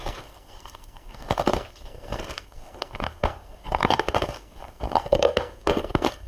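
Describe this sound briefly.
Person biting and chewing clumped chunks of crushed ice: irregular crisp crunches, several close together at times, with brief pauses between bites.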